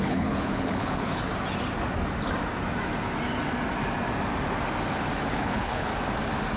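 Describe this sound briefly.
Steady street traffic noise with a low rumble.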